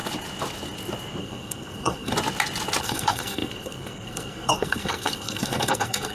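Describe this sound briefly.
Hand mixing gram-flour (besan) batter in a stainless steel bowl, squeezed through the fingers to work out lumps. It makes irregular wet squishes and taps, with sharper clinks now and then as fingers and knuckles knock the metal bowl.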